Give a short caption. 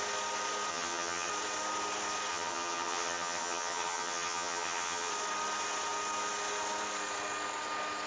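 Electric jet-drive unit running steadily at about half throttle: a steady motor and impeller whine over the rush and splash of the churning water jet.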